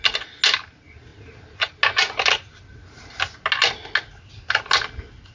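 Light metallic clicks and taps of a spanner on the bar nuts of a Husqvarna 120 Mark II chainsaw as the nuts are tightened down, irregular and about a dozen in all, the sharpest right at the start.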